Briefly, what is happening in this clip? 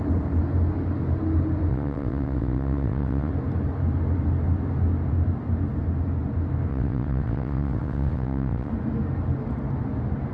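Inside a Metro-Cammell M-Train electric multiple unit running underground.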